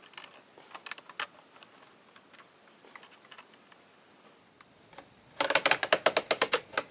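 Light clicks and taps of thin wooden strips being pressed against a model hull's frames, then, about five and a half seconds in, a quick run of about fifteen sharp ratchet-like clicks lasting just over a second.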